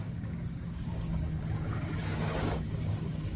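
Feet splashing as they wade through shallow lake water, one splash at the start and another near two and a half seconds in. Wind rumbles on the microphone, and a steady low hum runs underneath.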